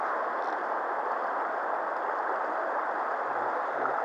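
Shallow river running over pebbles: a steady rushing of water, with a brief hiss right at the start.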